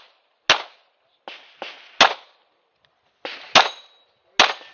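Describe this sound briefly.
Tanfoglio Stock 2 Xtreme 9mm pistol firing 115-grain Winchester factory ammunition: roughly two dozen shots at an irregular pace, often in quick pairs, with short gaps between strings.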